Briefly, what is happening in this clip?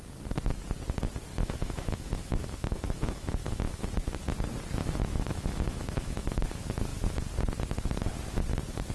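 Heavy rain falling, with a dense, irregular ticking of raindrops striking close to the microphone over a low rumble.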